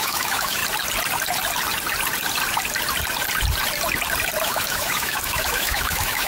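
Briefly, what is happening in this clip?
Steady faint hiss like trickling water, with a few soft low thumps along the way.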